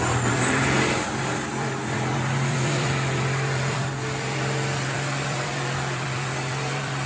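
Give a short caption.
Diesel farm tractor engine running hard and steady under full load while pulling a weight-transfer sled.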